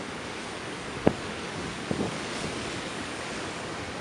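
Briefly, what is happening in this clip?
Rough ocean surf breaking and rolling, a steady wash of noise.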